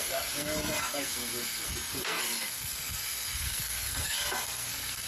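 Shredded cabbage sizzling on a Blackstone flat-top griddle as metal spatulas scrape and toss it, with one sharp clack of metal on the griddle about one and a half seconds in.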